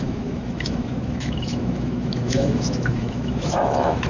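Small plastic clicks and handling noise from a smartphone being reassembled in gloved hands: a sharp click just after the start as the battery connector is pressed onto the board, another near the middle, then a rustle of nitrile gloves and plastic as the phone is picked up and turned over.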